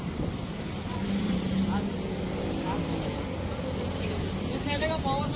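Steady low rumble of a motor vehicle's engine amid street traffic noise, with a person's voice briefly near the end.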